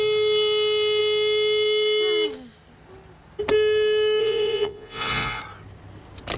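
Car horn honking in a single steady tone: one long blast that ends about two and a half seconds in, then a second blast of about a second. It is the other driver honking to make the car facing him in the narrow roadworks lane back up.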